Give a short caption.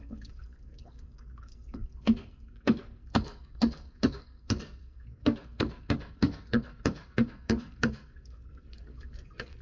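Shallow water sloshing and dripping around nurse sharks moving at the surface.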